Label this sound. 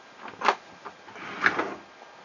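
handling noise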